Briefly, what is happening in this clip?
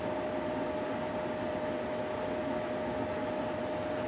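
Paint booth's Dayton exhaust blower running steadily: a constant rush of air with a steady whine over it.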